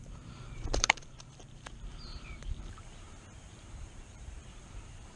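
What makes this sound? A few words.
footsteps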